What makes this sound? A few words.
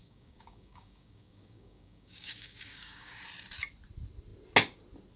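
scissors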